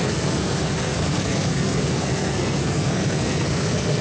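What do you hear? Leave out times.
Boeing B-17G Flying Fortress's four Wright Cyclone nine-cylinder radial engines running steadily at low, taxiing power, a deep, even propeller drone.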